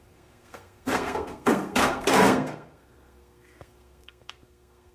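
A hard plastic RC truck body shell being handled and set aside, making two bursts of clattering, rustling noise in the first few seconds, followed by a few faint clicks.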